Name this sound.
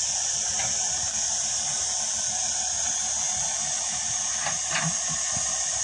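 hiss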